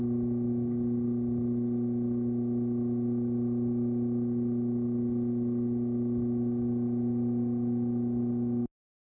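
A loud, steady hum of several held tones that never changes, cutting off abruptly about eight and a half seconds in.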